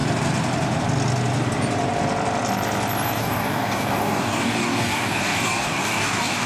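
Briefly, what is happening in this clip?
New Holland FX60 self-propelled forage harvester running under load as it picks up and chops grass for silage, a steady heavy engine drone, with the tractor pulling the silage trailer running alongside.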